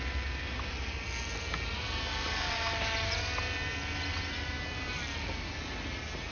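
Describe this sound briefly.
Two small electric motors and propellers of a Silverlit X-Twin Turbo-Fury RC plane in flight, making a thin buzzing whine. The pitch slides down and up in slow arcs as the plane passes and turns.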